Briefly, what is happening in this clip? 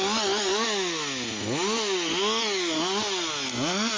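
Husqvarna 560XP two-stroke chainsaw idling.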